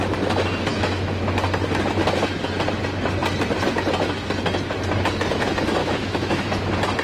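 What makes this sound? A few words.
freight train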